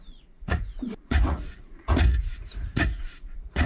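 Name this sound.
mortar and pestle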